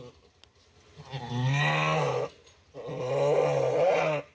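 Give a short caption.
A ewe in labour calling with long, low bleats as she strains to deliver. A fainter call comes first.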